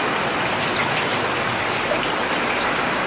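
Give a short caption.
Steady heavy rainfall pattering down.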